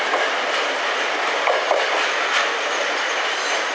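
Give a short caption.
Tokyo Metro 10000 series electric train running along a station platform: steady wheel-on-rail rumble with clicks over rail joints.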